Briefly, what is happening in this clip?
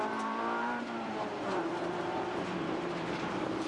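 Honda Civic race car's four-cylinder engine heard from inside the cabin under hard track driving. Its note sags and climbs again through a corner.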